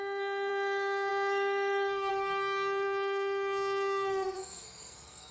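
Conch shell blown in one long, steady note for about five seconds, then a shimmering run on a set of bar chimes.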